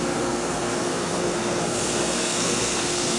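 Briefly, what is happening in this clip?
Butter and a grilled New York strip steak sizzling on a sizzle platter heated to about 500 degrees.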